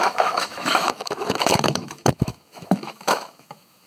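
Hands rubbing and pressing a foam packaging insert: crackling and scraping for about the first two seconds, then a few sharp clicks.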